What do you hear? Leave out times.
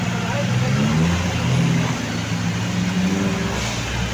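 Heavy trucks and other vehicles climbing a steep hairpin bend, their engines running under load.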